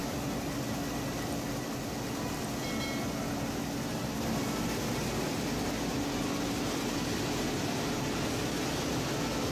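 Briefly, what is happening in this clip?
Grain mill machinery running steadily.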